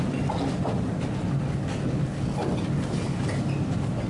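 Room noise of a large room: a steady low hum with a few faint light clicks.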